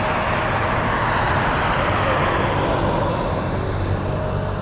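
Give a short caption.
Lockheed C-5M Super Galaxy's four GE F138 turbofans at takeoff power as the transport climbs away.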